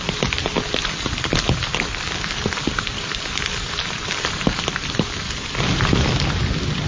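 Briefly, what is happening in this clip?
Steady rain falling on puddles and wet fallen leaves, with many separate drops landing as short sharp taps.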